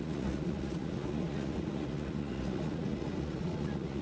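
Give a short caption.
Steady cabin noise inside a Boeing 737 airliner as it taxis: the jet engines hum at low taxi power, over a low rumble of the aircraft rolling along the taxiway.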